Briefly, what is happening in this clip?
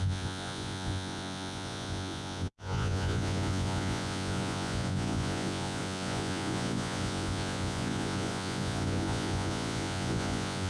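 Tall waterfall plunging down a rock face, a steady rushing of falling water and spray.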